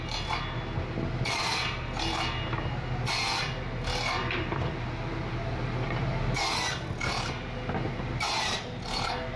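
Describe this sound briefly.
Table saw's circular blade ripping pallet boards into thin strips.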